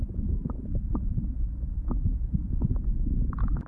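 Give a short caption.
Wind and water rumbling on the microphone, with scattered knocks and splashes of water.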